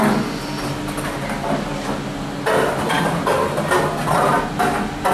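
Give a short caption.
Ping pong balls clicking and clattering as they drop and roll along the metal tracks of a Meccano ball-lift machine. The knocks come irregularly, often several in quick succession, over the steady low hum of the mechanism driving the Archimedes screw.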